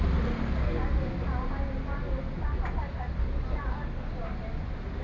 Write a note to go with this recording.
In front of the entrance convenience stores, Sony PCM D50 + Soundman OKM II